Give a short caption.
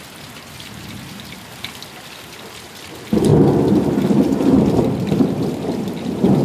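Thunder rumbling over steady rain.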